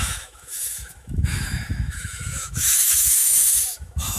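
Air rushing over the phone's microphone in uneven bursts of hiss. One comes at the start, a longer one about a second in carries a low buffeting rumble, and the loudest, a bright hiss, comes about three seconds in and lasts about a second.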